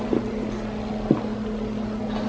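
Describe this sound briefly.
Steady low hum of the motor of a Rock 'n Play baby sleeper.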